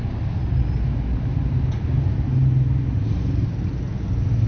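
Low, steady rumble of road traffic with an engine hum that swells about halfway through and again near the end.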